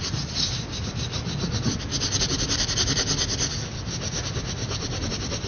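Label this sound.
cloth rubbing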